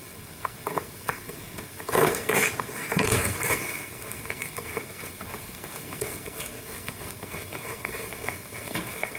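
Mostly near silence, broken by small metallic clicks and taps of a screwdriver and pliers on the helicopter frame's screws and nuts, with a few sharper clicks about one and a half to three and a half seconds in.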